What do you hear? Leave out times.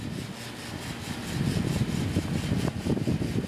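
Carrier central air conditioner outdoor unit running: a steady low compressor hum under the whoosh of the condenser fan.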